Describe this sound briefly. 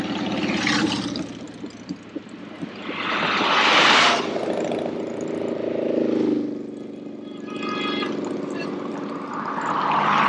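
A line of motorcycles riding past one after another. Each engine swells and fades as it goes by, about five passes in all, and one engine's pitch drops as it passes.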